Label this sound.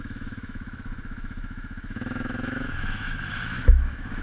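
ATV engine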